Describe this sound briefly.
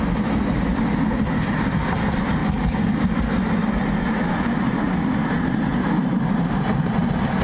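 Road traffic on a multi-lane road, with engines and tyres of passing cars.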